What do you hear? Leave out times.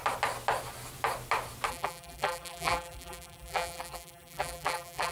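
Chalk writing on a blackboard: a quick, irregular run of sharp taps and short scratches as letters and symbols are written. A steady low hum runs underneath.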